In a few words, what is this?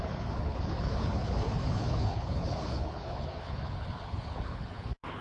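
jet airliner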